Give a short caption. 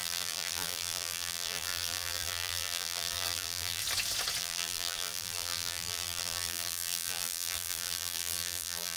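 Pieces of pindang tongkol (boiled tuna) sizzling steadily in hot oil in a frying pan, half-frying, with scattered clicks and scrapes as they are stirred and turned.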